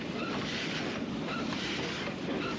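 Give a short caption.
Glover steam logging locomotive working slowly.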